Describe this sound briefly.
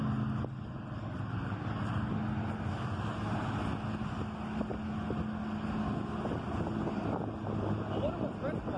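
Road traffic going by on a multi-lane road: a steady rush of passing cars, tyres and engines.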